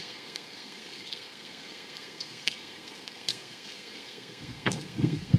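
Light rain falling, a steady hiss with scattered drops ticking; near the end, a run of low thumps and knocks.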